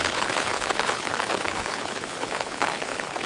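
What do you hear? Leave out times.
Typhoon rain falling steadily and hard on a wet wooden boardwalk and pond, with a few short low gusts of wind on the microphone.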